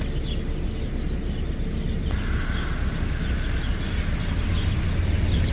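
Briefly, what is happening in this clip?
Outdoor background with a steady low wind rumble on the microphone and faint scattered ticks and rustles.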